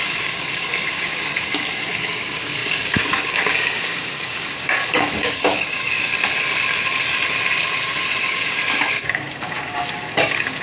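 Mutton pieces sizzling in hot oil in a pressure cooker, fading later on, with sharp metal clinks and scrapes of a slotted spoon against the cooker and steel plate as the pieces are lifted out, a cluster of them about halfway through.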